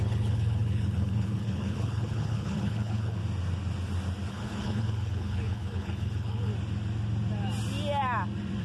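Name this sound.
freight train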